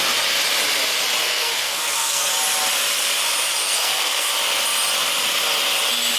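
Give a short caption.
Cordless angle grinder with an abrasive disc grinding into wood and foam, running loud and continuously, its motor whine wavering in pitch as it bites.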